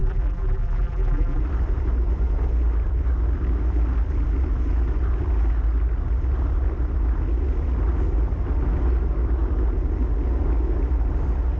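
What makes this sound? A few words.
wind noise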